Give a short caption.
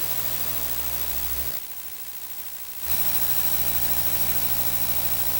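Natural-gas compressor station machinery running: a steady engine drone with a low hum and hiss.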